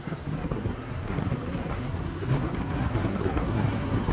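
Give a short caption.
Kawasaki Versys 650's parallel-twin engine running on the move, with wind rushing over the microphone.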